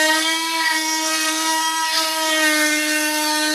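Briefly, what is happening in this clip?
Dremel Trio rotary cutting tool running at a steady high pitch as its bit goes back over a cut in old wood.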